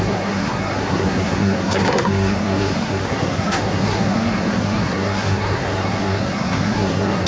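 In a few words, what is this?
machine hum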